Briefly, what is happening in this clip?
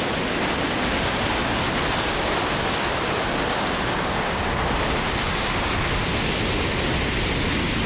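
Ocean surf breaking and washing up the beach, swelling and easing as each wave comes in, with wind rumbling on the microphone.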